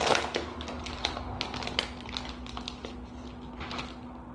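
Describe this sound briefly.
Hockey card pack wrapper being torn open and crinkled by hand, in a run of crackly rustles.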